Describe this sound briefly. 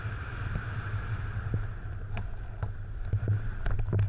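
Wind rushing over the microphone of a paraglider pilot's camera in flight.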